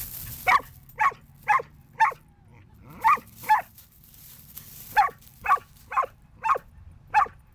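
Keeshond barking at a feather: short, sharp barks about two a second, in three runs of several barks with brief pauses between.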